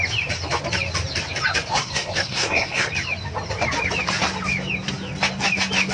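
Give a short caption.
Backyard chickens clucking and calling, with repeated quick squirts of a hand-held trigger spray bottle misting disinfectant in clusters at a few points.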